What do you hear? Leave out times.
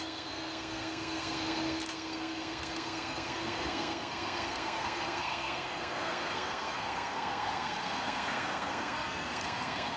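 Airliner engine noise, steady throughout.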